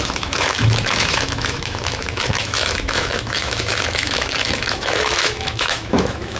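Crinkling of a small white accessory pouch as hands handle and unfold it, in irregular crackles.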